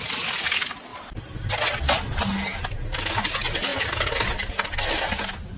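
A car tyre squashing a soft green block, with a dense crackling squish. After a short break the car's engine runs low under the crackle of the tyre rolling slowly over gritty asphalt.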